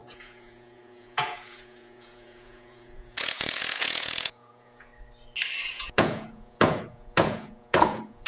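Cordless impact wrench hammering a car's wheel lug nuts loose: one burst of about a second, then a quick run of short bursts about half a second apart.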